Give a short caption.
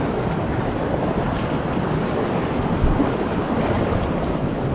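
Steady rush of a shallow mountain creek running over rocks and riffles.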